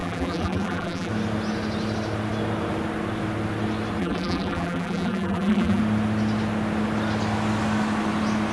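Steady drone of a boat's diesel engine working a barge in to berth, a low hum with its overtones that grows a little louder about five and a half seconds in. Small birds chirp faintly over it.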